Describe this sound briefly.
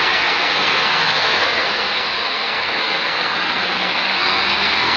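Single-deck bus engine running as the bus drives past and pulls away, its note rising and falling over steady street traffic noise.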